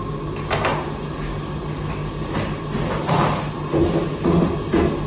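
A few light, separate knocks and clatters of kitchen things being handled and put away during clean-up, over a steady low hum.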